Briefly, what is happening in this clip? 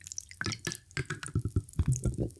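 Tea poured from a bottle over ice into a glass mug.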